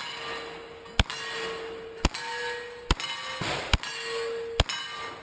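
Thompson-style submachine gun firing deliberate single shots, about one a second. After each shot a metallic ring hangs on and fades, typical of a steel target being hit.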